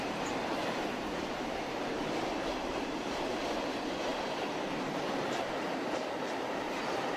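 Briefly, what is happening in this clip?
Empty double-deck car-carrier freight wagons rolling past at speed: a loud, steady rumble and rattle of steel wheels on the rails.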